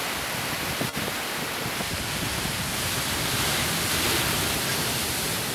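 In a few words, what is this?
ocean surf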